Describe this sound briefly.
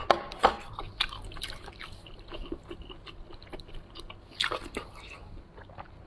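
Wet chewing and mouth sounds of someone eating sea snail meat, with irregular small clicks and smacks.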